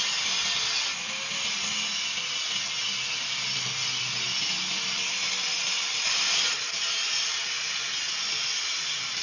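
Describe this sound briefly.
A power tool working metal, making a steady hissing cutting or grinding noise over a faint motor tone that wavers slightly.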